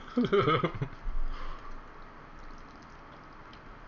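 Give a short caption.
Close-miked chewing of a mouthful of jajangmyeon (black bean sauce noodles).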